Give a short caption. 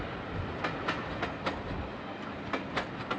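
Class 37 diesel locomotive with an English Electric V12 engine approaching and passing.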